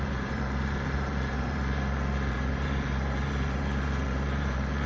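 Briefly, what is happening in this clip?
Kioti compact tractor's diesel engine running at a steady speed as the tractor drives along, heard from the operator's seat.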